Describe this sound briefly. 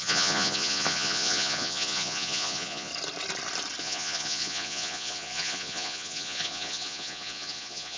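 Water gushing from a drain pipe into a sump pit, splashing steadily as the pit fills.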